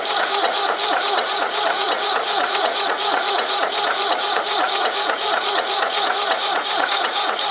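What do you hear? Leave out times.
A 1966 Ford 4000 tractor's diesel engine being cranked over by its starter in freezing cold, turning over in a fast, even rhythm without catching.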